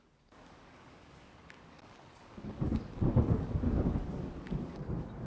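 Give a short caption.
A few soft footsteps on rubble.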